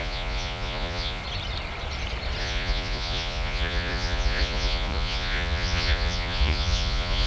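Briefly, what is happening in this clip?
Wind rumbling on the microphone, with light, scattered crunching of footsteps on thin snow over grass.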